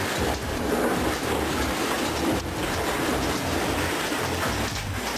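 Heavy hail pelting a house's roof and windows: a loud, dense, steady roar.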